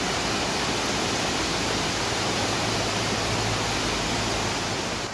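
Waterfall rushing: a steady, even wash of falling water, dipping briefly near the end.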